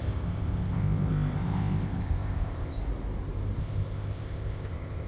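Low rumble of road traffic, with a motor vehicle's engine hum swelling and loudest between about a half and one and a half seconds in.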